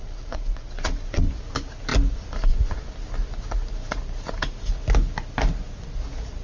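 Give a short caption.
Cardboard trading cards flipped and slid through by hand one at a time: soft flicks and scrapes of card stock, with scattered sharper clicks.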